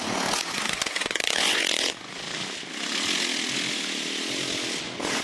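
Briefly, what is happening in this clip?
Motocross engine revving hard on a dirt track, rising and falling with the throttle.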